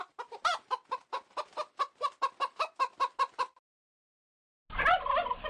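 A hen clucking in a quick run of short clucks, about four a second, for three and a half seconds. After a short pause, a turkey gobbles once, about a second long, near the end.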